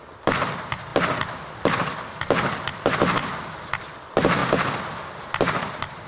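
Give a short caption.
A 100-shot fireworks cake firing.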